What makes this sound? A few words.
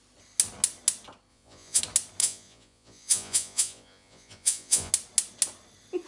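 stove igniter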